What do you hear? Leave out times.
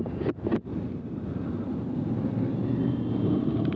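Ride noise from a two-wheeler on a wet road: the engine runs steadily under a dense rumble of tyre and wind noise.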